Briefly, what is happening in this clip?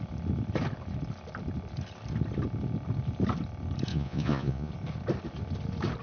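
Low rumbling water-and-boat noise aboard a small fishing boat.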